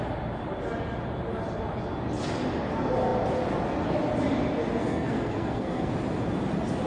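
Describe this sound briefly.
Curlers' voices talking indistinctly across an echoing curling rink.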